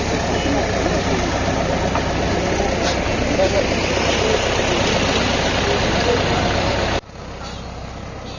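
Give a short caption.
Several people talking at once over a steady low hum, typical of roadside crowd chatter.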